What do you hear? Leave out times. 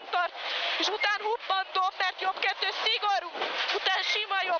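Rally car engine driven hard inside the cabin, its revs rising and falling with gear changes and braking, with frequent sharp cracks and knocks.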